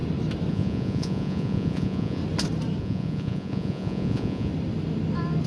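Inside the cabin of a Boeing 737-800 taxiing, its CFM56-7B jet engines at low thrust: a steady low hum and rumble, with a few faint clicks and rattles.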